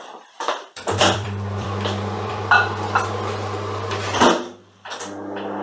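Whirlpool microwave oven door opened with a click, then a bowl set inside with a couple of clunks over a steady electrical hum. The door shuts with a loud knock about four and a half seconds in, and the oven then starts heating with a steady hum.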